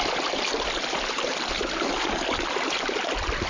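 Shallow creek water trickling steadily through a narrow channel cut in sandstone.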